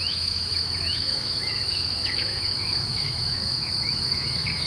Parterre de grillons et orchestre d'oiseaux au printemps en Chautagne.
France métropolitaine, France, 10 May